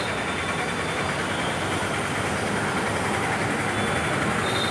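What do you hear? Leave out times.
Steady, dense mechanical running noise with a low hum underneath.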